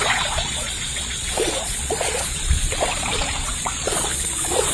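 Shallow floodwater flowing and trickling, with faint scattered gurgles.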